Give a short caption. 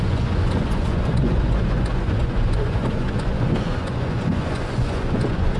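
Heavy rain pattering on a moving car's windshield and roof, heard from inside the cabin, as a steady hiss full of sharp drop ticks over a low steady road rumble.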